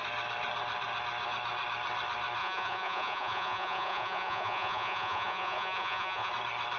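Electric citrus juicer's motor running steadily, its reamer cone spinning under an orange half pressed down onto it. A steady whirring whine that starts abruptly as the fruit is pressed.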